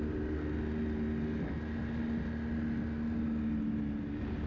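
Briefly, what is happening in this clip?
ATV engine running under way, its pitch dropping and climbing back several times as the throttle is eased off and opened again.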